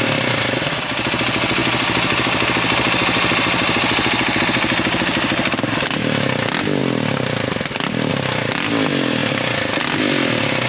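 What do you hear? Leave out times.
GasGas SM700's single-cylinder engine revving through an SC-Project CRS exhaust.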